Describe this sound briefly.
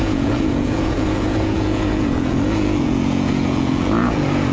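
Dirt bike engine running on the track.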